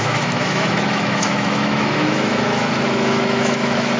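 Tank engine running steadily, its pitch rising about two seconds in as it revs up.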